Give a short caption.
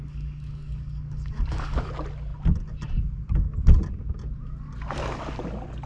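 A hooked bass splashing at the surface in several short bursts as it is reeled to the boat and lifted out, over a steady low hum.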